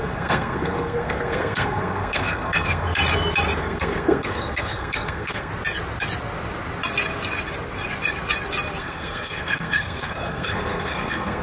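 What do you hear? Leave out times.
Metal spatula clinking and scraping on a large flat metal griddle (tawa) as an egg gravy is stirred and spread.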